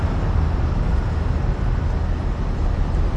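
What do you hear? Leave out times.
Steady low rumble and hiss of outdoor background noise, with no distinct events standing out.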